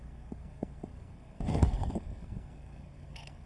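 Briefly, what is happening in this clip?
European starlings feeding at a mealworm feeder, with light pecking taps on the bucket.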